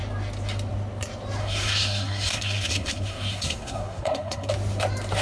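A plastic car-charger plug and its cord being handled and set down on a table: rustling, then several small clicks and knocks, over a steady low hum.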